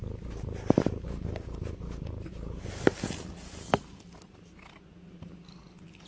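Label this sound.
cat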